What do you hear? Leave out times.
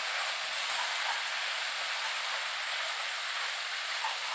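Glass noodles and sliced vegetables sizzling in hot oil in a wok as they are stir-fried with chopsticks.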